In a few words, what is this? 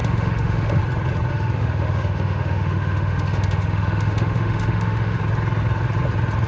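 engine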